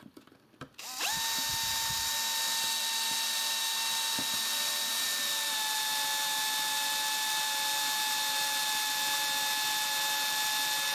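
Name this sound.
power screwdriver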